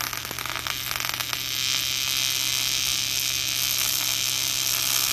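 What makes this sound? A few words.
TIG welder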